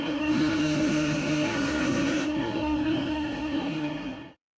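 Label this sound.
jointer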